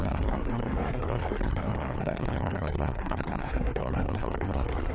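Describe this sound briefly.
Wind rushing over a bicycle-mounted camera's microphone at racing speed: a loud, steady rumble, heaviest in the low end.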